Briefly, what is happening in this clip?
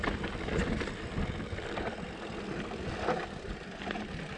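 Wind buffeting the camera microphone as a Specialized Stumpjumper mountain bike rolls fast down a dirt trail, its tyres on the dirt and frequent small clicks and rattles from the bike over bumps.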